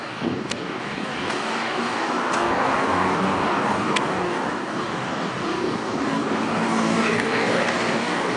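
Diesel freight locomotive running under power as it hauls a train out of the yard, a steady low engine hum that grows louder from about one and a half seconds in and again near the end.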